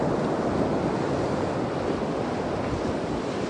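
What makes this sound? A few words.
ocean waves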